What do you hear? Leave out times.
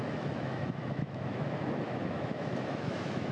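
Steady rushing wind and road noise from a Yamaha NMAX scooter ridden at about 43 km/h, with its single-cylinder engine underneath.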